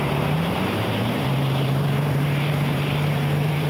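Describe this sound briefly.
Steady outdoor rumble of wind on the microphone.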